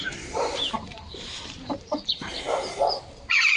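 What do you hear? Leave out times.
Domestic chickens.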